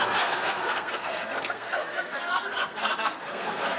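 Audience laughing, a spread of scattered chuckles over a general murmur, easing off.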